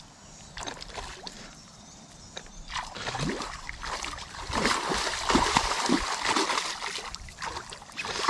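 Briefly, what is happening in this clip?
A carp hit by a bowfishing arrow thrashing and splashing in shallow water as it is hauled in on the line.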